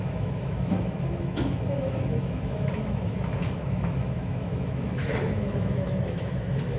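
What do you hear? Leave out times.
Steady low background rumble, with a few faint clicks or taps scattered through it.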